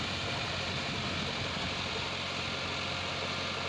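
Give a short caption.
Eicher 551 4WD tractor's three-cylinder diesel engine running steadily under load, pulling a rotavator through flooded paddy mud during puddling.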